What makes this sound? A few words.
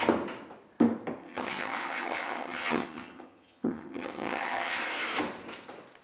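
hand plane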